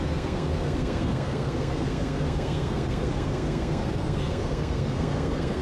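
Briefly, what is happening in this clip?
Mountain stream flowing over rocks: a steady, even rush of water.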